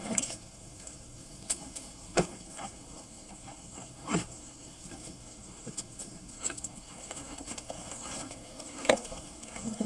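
Scattered small clicks and knocks from hands handling a cylindrical shrimp trap in a wooden canoe, with a few sharper knocks over a faint, steady high hum.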